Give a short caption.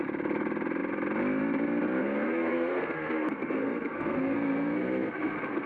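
Dirt bike engine running steadily while riding a gravel trail.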